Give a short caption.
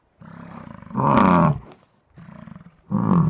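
A string of short, separately cut animal roars and growls of different lengths, with dead silence between some of them.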